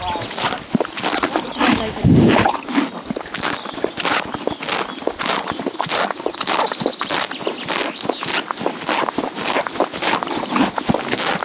Horse Eating 2 4416
Horse eating grass in field. Recorded with a Tascam DR-40x
bite, biting, chew, chewing, crunch, crunchy, eat, eating, equestrian, grass, hay, horse, horses, munch